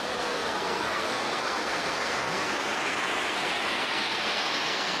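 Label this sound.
waterfall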